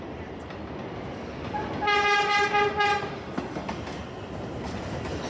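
R142 subway train sounding its horn in about three short blasts as it comes into the station, over the steady rumble of the train running in on the elevated track.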